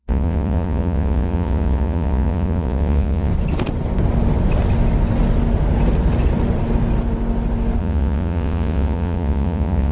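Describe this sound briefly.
Steady engine drone and road rumble heard from inside a coach on the highway.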